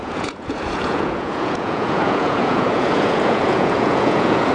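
Fast-flowing river current rushing steadily, with wind on the microphone; the sound dips briefly about half a second in.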